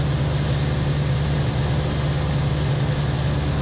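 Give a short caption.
A high-wing light aircraft's engine and propeller running steadily in flight, heard from inside the cabin as an unbroken low drone with a steady rush of air.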